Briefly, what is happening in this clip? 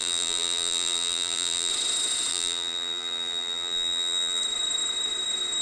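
Boring head on a milling machine cutting a bore into a brass cylinder block.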